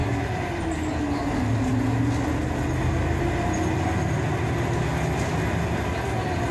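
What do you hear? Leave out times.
Ikarus 280 articulated bus heard from inside the passenger cabin, its diesel engine running steadily.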